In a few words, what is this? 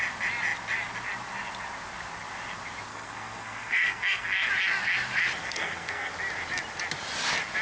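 waterfowl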